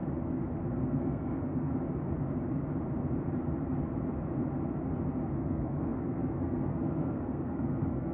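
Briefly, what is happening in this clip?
Steady cabin noise inside a Boeing 737 MAX 8 airliner during descent: an even rush of airflow with a low hum from its CFM LEAP-1B turbofan engines, unchanging throughout.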